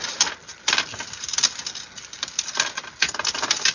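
Metal jewelry chains clinking and jingling in the fingers as a tangle is picked loose: a run of small, irregular clicks.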